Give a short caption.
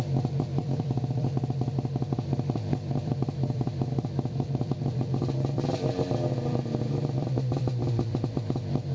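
Ski-Doo MXZ 670 two-stroke engine running through an MBRP performance exhaust can.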